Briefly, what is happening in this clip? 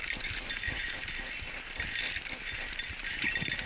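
Mountain bike riding down a dirt singletrack: tyres rumbling over dirt and roots, with irregular knocks and clinking rattles from the bike over the bumps.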